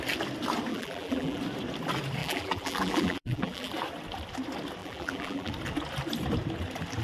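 Water sloshing and splashing irregularly against the hull of a small boat, with scattered short splashes and knocks. The sound drops out for an instant about three and a half seconds in.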